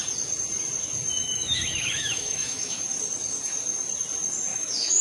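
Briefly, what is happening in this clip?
Looped nature ambience: a steady high insect trill with scattered short bird chirps and calls.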